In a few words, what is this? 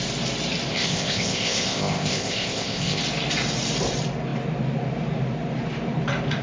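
water tap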